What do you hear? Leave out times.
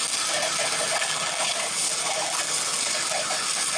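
Semi-automatic wire-feed arc welding on a grooved rail: the arc crackles and sizzles steadily with many fine spitting clicks.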